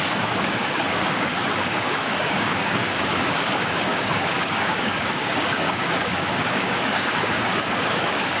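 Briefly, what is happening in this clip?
Rocky stream rushing over boulders: a steady, loud rush of water.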